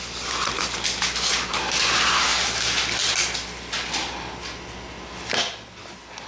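Paper and card keepsakes (photo folders, old photographs, envelopes) being handled in a box: rustling in the middle, with a few sharp taps, the loudest near the end.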